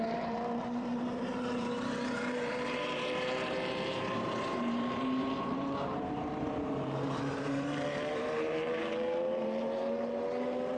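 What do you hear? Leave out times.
Several supercar engines accelerating one after another out of a pit lane, each note climbing in pitch through the gears, with brief drops between shifts. Among them are a Ford GT and a Porsche Boxster pulling away.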